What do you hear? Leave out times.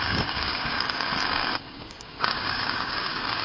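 Wire-feed (MIG) welder arc crackling as weld beads are laid, in three runs.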